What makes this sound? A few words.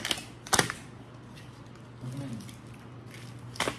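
plastic containers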